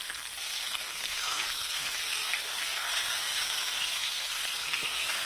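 Whole fish coated in salt and turmeric sizzling steadily as they shallow-fry in hot oil in a black iron pan, while a metal spatula turns them over.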